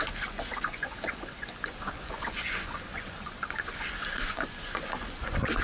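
Small knocks and clicks on a small boat's hull and bow as a rope is handled, with one louder knock near the end.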